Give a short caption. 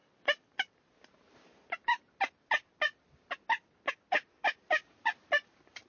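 Turkey yelping.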